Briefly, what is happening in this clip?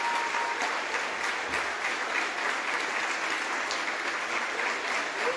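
Audience applauding steadily.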